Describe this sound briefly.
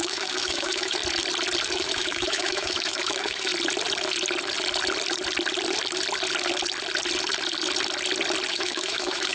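Water falling steadily from a spout into a temple's stone water trough (sugwak), splashing without a break.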